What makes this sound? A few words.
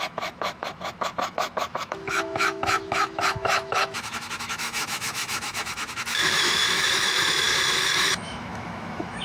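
sanding block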